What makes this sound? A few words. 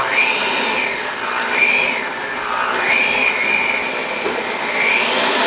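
hand mixer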